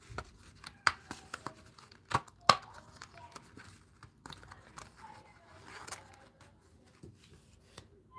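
A die-cut cardstock heart being pushed out of its sheet, the paper tearing at its small holding tabs with a few sharp snaps and the rustle of the sheet being handled. The loudest snaps come a little past one and a half seconds in.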